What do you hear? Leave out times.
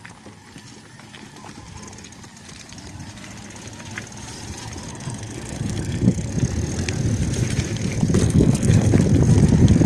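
A mountain bike rolling over rough ground, heard through its handlebar-mounted phone.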